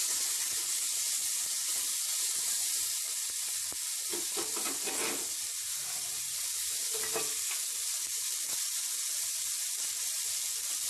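Onion, tomato and green peas sizzling steadily in hot oil in a kadai as the tomato is sautéed down, with a spatula stirring through them and knocking against the pan a few times, mostly around the middle.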